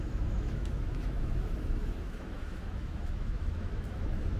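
Steady city street traffic noise, a continuous low rumble with no distinct events.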